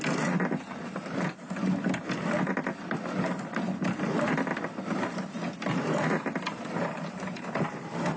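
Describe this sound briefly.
Hand-cranked chain link fence machine being turned. The steel wire scrapes and rattles as it is wound through the slotted cylinder into a spiral.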